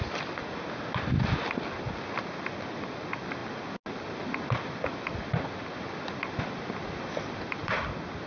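A few sharp, short shotgun reports spaced irregularly, the loudest about seven and a half seconds in. A brief rustle of crop stalks about half a second in.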